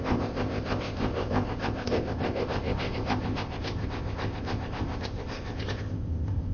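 Hand saw cutting through a WPC (wood-plastic composite) cladding panel with rapid, even back-and-forth strokes that stop about five and a half seconds in.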